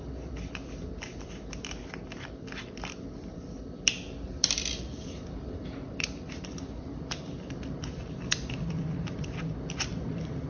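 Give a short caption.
Light clicks and scrapes of a small precision screwdriver working on a Nest Cam's plastic housing, scattered and irregular.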